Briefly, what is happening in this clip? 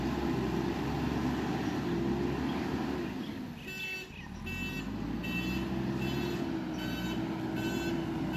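JCB backhoe loader's diesel engine running as the machine works gravel, its pitch rising and falling.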